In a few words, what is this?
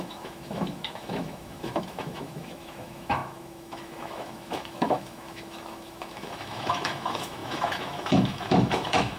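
hammer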